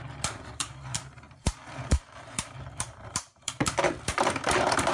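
Twin Nemesis and Kinetic Satomb Beyblade Burst tops spinning in a plastic stadium and clacking against each other in sharp hits, about one every half second, the loudest about two seconds in. A dense rattle of rapid hits follows in the last second and a half.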